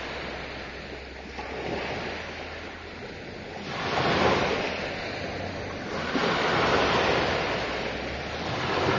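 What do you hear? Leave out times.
Small waves breaking and washing up a sandy beach.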